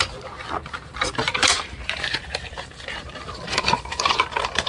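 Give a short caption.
Punched paper pages rustling and scraping against metal double-loop binding wire as they are worked onto the coils.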